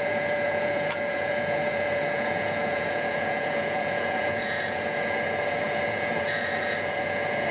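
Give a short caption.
Surface grinder running with a steady whine while its wheel regrinds the worn end of an end mill's cutting edges. A few times, briefly, a higher grinding hiss joins in as the wheel touches the edge.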